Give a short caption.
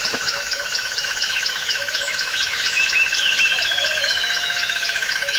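Nature ambience.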